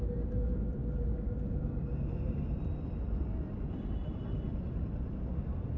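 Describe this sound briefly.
City street ambience: a steady background of distant road traffic with indistinct voices of people nearby and a steady hum running through it.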